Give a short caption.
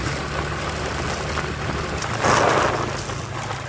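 Small motorcycle engine running while riding along a road, with wind rushing over the microphone.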